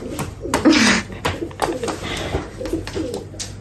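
Crows making low-pitched calls: one falling call about a second in, then a string of short low notes, with a few light taps.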